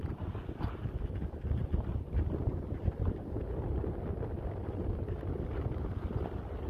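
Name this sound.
wind noise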